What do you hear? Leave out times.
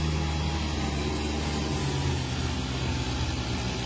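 Massey Ferguson GC1700 sub-compact tractor's three-cylinder diesel running at working speed, driving its front-mounted snow blower, with a steady rush of snow being thrown.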